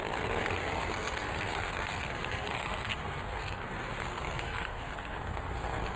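A steady stream of liquid splashing onto a paper photo print lying on grass, a continuous crackly hiss.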